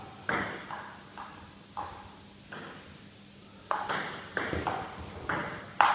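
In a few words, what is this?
table tennis ball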